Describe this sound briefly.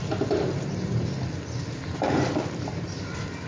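Kitchen clatter: about half a dozen sharp clinks and knocks of utensils and seasoning containers handled around a soup pot on the stove, over a low steady hum.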